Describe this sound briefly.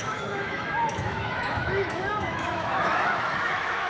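Basketball crowd shouting and cheering, with a basketball being dribbled on a hardwood court.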